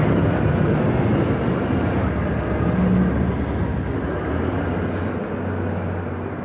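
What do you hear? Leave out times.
Heavy underground mine scaling machine's engine running steadily as it works its scraper boom.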